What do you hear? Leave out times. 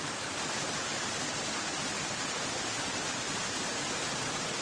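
Shallow rocky stream running steadily over and between boulders, an even rushing.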